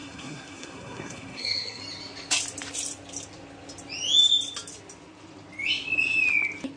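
Soaked rice being swished and rinsed by hand in water in an aluminium bowl, with small splashes. A few short whistled calls that glide in pitch sound over it, the loudest about halfway through. Near the end a tap comes on and water runs.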